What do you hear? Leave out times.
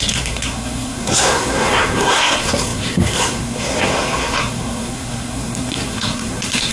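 Metal ice cream scoop scraping and clicking against a stainless steel mixing bowl while scooping stiff cookie dough: irregular light clicks and scrapes.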